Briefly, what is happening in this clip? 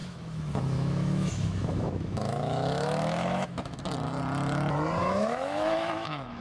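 Cars accelerating away one after another, their engines revving up through the gears: each note climbs, drops at a gear change and climbs again.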